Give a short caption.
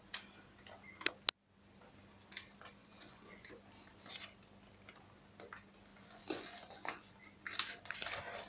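Puppies scrambling over each other in a plastic tub, their claws scratching and clicking on the plastic and rustling the newspaper bedding in irregular bursts.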